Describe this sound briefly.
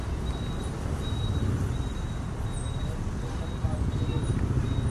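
Outdoor background noise.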